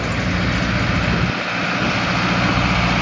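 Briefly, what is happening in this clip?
Farm tractors, John Deeres and a red International Harvester, driving past one after another, their engines running at a steady pitch. The sound swells as each one passes and fades, several times over.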